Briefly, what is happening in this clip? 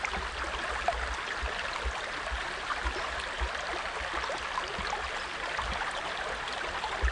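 A shallow stream running steadily over rocks, with a few faint clicks.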